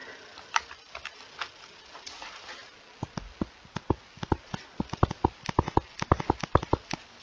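Light clicking taps of a stylus writing on a tablet screen: a few scattered taps, then a quick run of them from about three and a half seconds in as a line of figures is written.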